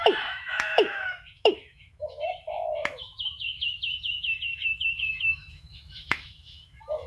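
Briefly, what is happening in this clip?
Caged male watercock calling: three short, low-pitched calls.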